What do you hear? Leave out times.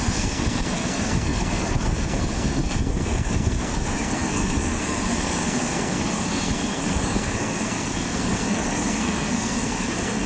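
Turbine helicopter running close by with its main rotor turning as it settles on the ground. It is a steady, loud rotor and engine noise with a high turbine whine over it.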